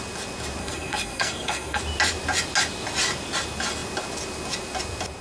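Putty knife blade scraping and tapping on a mixing board while stirring spot putty: a run of quick, irregular clicks and scrapes for about four seconds that stops shortly before the end. A faint bird chirp sounds about a second in.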